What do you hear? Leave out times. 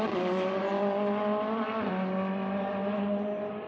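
A race car's engine passing close and pulling away.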